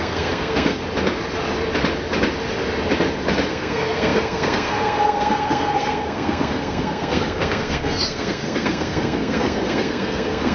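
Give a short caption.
Freight cars of a CN mixed freight train rolling past close by, their wheels clattering steadily over the rail joints.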